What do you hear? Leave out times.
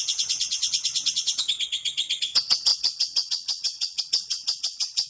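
Lovebird ngekek: a long, very rapid, high chattering trill that runs almost without a break.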